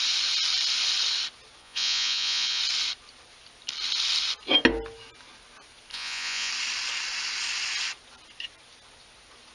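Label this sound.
aerosol spray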